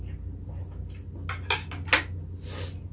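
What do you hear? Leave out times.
Mukbang eating sounds: short slurps and mouth smacks from people eating beef short-rib soup with noodles.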